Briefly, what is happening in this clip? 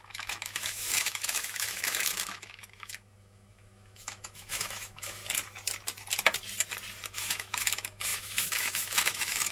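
Baking paper crinkling and rustling as the pastry on the baking tray is handled, in two long spells with a short pause between, over a low steady hum.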